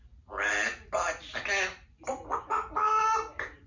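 Congo African grey parrot vocalizing in two voice-like runs of chatter, the second ending in a louder held note.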